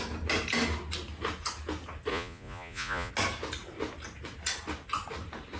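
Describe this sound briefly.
Spoons and chopsticks clicking and scraping against a frying pan and bowls as fried rice is scooped up and eaten.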